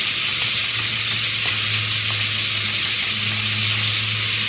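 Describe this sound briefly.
Minced garlic sizzling in oil in a metal pan while a wooden spatula stirs it; the sizzle starts suddenly, dies down.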